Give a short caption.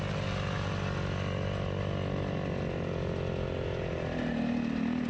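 Mini bike's small single-cylinder four-stroke engine running hard close up, revving up and falling off again and again as it is ridden along a dirt trail.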